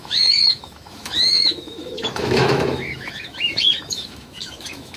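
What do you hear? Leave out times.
A mixed aviary flock of budgerigars, cockatiels and doves chirping and calling in clusters of short high calls, with low cooing and wing flutters underneath.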